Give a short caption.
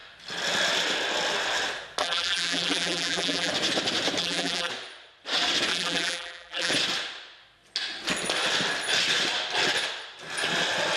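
Small combat robot driving on its wooden wheels over a concrete floor, its electric drive motors and gearing running. The sound cuts out and starts again many times as the robot stops and sets off.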